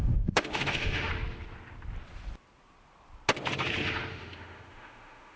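Two rifle shots about three seconds apart from a CZ 600 Range bolt-action in .308 firing Hornady Black 168-grain A-MAX. Each is a sharp crack followed by a rolling echo that fades over a second or two.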